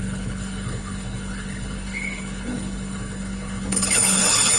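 A 1/2 HP Everest bench grinder's motor runs with a steady hum as its wheel spins free. About four seconds in, a stainless steel round bar is pressed to the grinding wheel and a much louder, high-pitched metal-grinding noise starts suddenly, with ringing tones in it.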